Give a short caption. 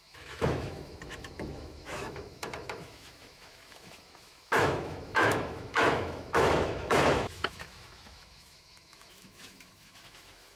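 Hammering on a wooden door frame, in bursts of sharp knocks.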